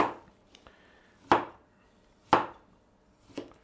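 Chinese cleaver slicing through a cucumber and striking a wooden chopping board: four chops, about one a second, the last one softer.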